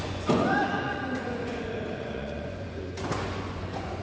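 Badminton play in a hall: a loud thud about half a second in, followed at once by a drawn-out cry lasting about two seconds, then more sharp hits a little after three seconds in.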